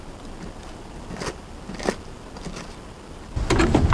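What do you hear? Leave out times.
A few scattered steps crunching in snow.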